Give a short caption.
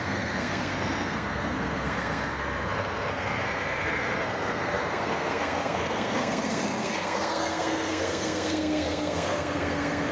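Loud, steady road noise of buses and trucks passing at speed on a highway: tyre roar and diesel engines.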